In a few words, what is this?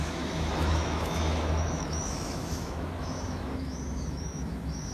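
breathing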